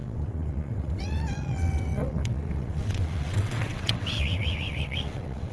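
A cat meows once, about a second in: a single drawn-out meow lasting about a second that ends with a quick drop in pitch. A steady low rumble runs underneath, and a brief warbling high sound comes about four seconds in.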